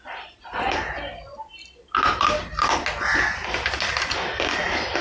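Dry slate pencil being bitten and crunched, a run of sharp, clicky crunches starting about two seconds in after a nearly silent start.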